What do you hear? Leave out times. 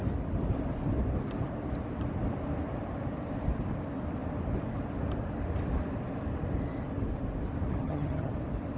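Steady low rumble of a passing inland cargo ship's engine, mixed with wind buffeting the microphone and the wash of the water.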